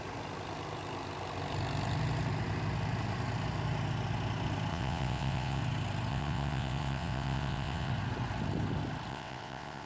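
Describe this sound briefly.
Farmall M tractor's four-cylinder engine running steadily as it tows a tractor-pull weight sled along the track, its low hum getting louder and quieter in turns.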